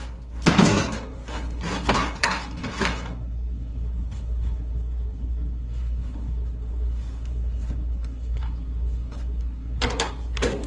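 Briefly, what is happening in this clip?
Metal tools and hardware clattering and knocking as bolts, washers and nuts are handled, over a steady low hum.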